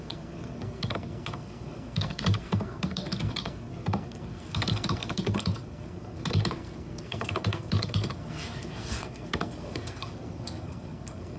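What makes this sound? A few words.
keyboard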